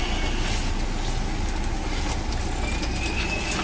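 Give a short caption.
Hankyu 9000 series electric train heard from on board, running slowly with a steady low rumble and a few knocks.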